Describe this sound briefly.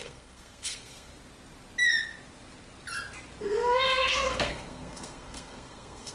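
Kittens mewing.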